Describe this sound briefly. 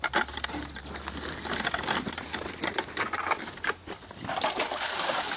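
Cattle mooing several times, long pitched calls. Between them come short scraping, clicking noises of a knife working a hide off a hung carcass.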